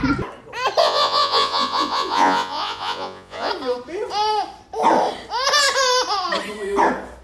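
A toddler laughing hard: a long run of quick, high-pitched 'ha-ha' pulses, then several more laughing fits with short breaks between.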